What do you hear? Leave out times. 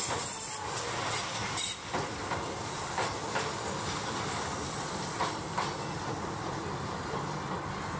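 Tobu 6050 series electric train running past at close range: a steady rumble of wheels on rail, with sharp clacks as the wheelsets cross rail joints, several coming in quick pairs.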